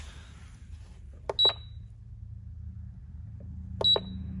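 Handheld motorcycle flash tuner giving two short high beeps about two and a half seconds apart, each with the click of a button press, over a faint steady low hum.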